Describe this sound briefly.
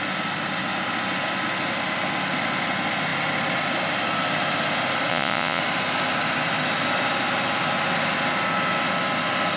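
John Deere 8RX 370 four-track tractor's diesel engine running steadily, with a steady whine over the engine note.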